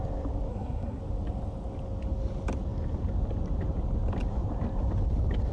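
Small fishing boat under way: a steady low rumble of water and wind, with a faint steady hum and a few light knocks, the sharpest about two and a half seconds in.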